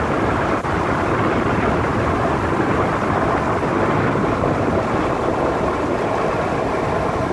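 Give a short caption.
Wind rushing over the microphone of a camera on a bicycle moving at speed, mixed with the rolling noise of the ride.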